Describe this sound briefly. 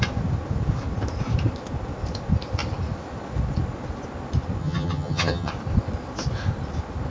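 Metal forks and spoons clinking and scraping against plates in irregular clicks.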